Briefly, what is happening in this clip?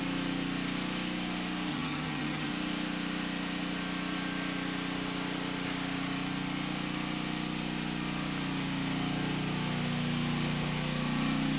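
Portable generator engine running with a steady drone.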